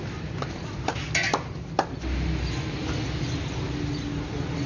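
Dishes and utensils clinking a few times at a meal, with the sharpest clinks about one and a half and two seconds in, over steady background noise.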